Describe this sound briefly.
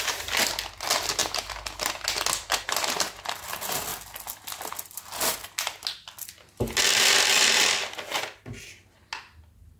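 Plastic M&M's candy bag crinkling and crackling as it is handled.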